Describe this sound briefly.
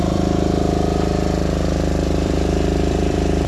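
Air-cooled diesel generator sets (Tsuzumi TDG11000SDV, 10 kVA silent type) running on a test run.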